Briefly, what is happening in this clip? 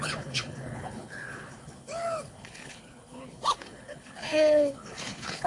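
Outdoor ambience with a low murmur of distant voices, broken by several short, arching, high-pitched calls.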